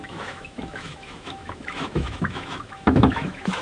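Clicks and clunks of a hand working the hood safety latch behind the grille of a Ram pickup, with one louder dull knock a little past halfway.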